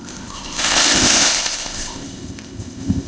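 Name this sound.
rustling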